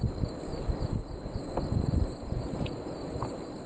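Crickets chirping in a steady, pulsing high chorus, under irregular low knocks and rustling from a trammel net being hauled in by hand.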